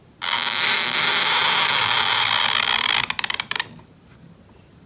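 A calligraphy pen scratching across paper in one long stroke of about three seconds, breaking into a rapid juddering scrape just before it lifts off.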